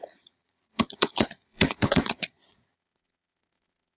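Typing on a computer keyboard: a quick run of about a dozen keystrokes, starting about a second in and lasting under two seconds, as a word is typed.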